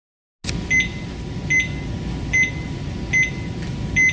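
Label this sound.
cardiac monitor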